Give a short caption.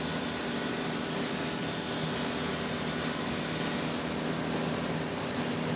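CNC router spindle cutting into a wooden furniture panel: a steady high whine over the continuous noise of the bit working the wood.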